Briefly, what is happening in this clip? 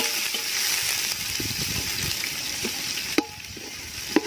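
Sliced onions sizzling in hot ghee in a large aluminium pot while a metal spoon stirs them.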